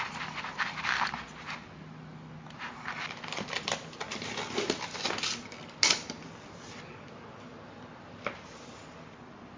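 A utility knife blade scraping and crackling as it cuts self-adhesive vinyl film, mixed with the stiff vinyl sheet crinkling as it is handled, with a sharp tap about two-thirds of the way through. The last few seconds are quieter, with one faint tick.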